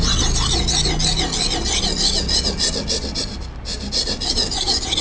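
Vanadis 8 steel golok blade being stroked back and forth on a Malingping natural whetstone, a steady rasping scrape with each stroke, with a brief pause a little before four seconds in.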